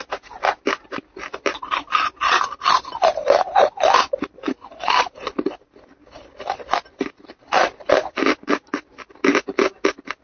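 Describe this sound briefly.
Close-up crunching and chewing of lumps of charcoal: rapid, crisp crackles in dense runs, with a couple of brief lulls.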